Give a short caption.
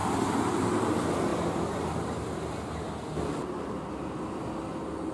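Heavy diesel trucks passing on a toll road: a steady engine drone with tyre and road noise that swells and eases slightly as the trucks go by.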